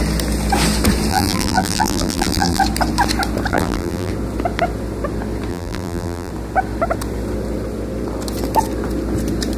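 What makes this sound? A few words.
guinea pig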